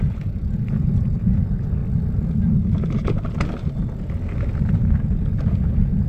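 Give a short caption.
Mountain bike rolling fast over a dirt forest trail, heard from a shaky action camera: a heavy wind rumble on the microphone with clatter and clicks from the bike over roots and rocks.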